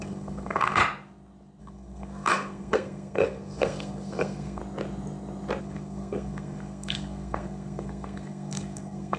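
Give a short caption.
Close-miked biting and chewing of a lump of chalk.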